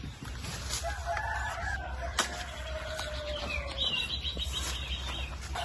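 A rooster crowing in the background, one long call that falls in pitch near its end about a second in, and a small bird's rapid high trill about four seconds in. A single sharp snap sounds midway.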